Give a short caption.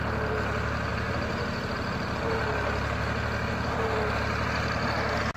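Ford 4610 tractor's three-cylinder diesel engine running steadily under load, pulling a trolley heavily loaded with wood.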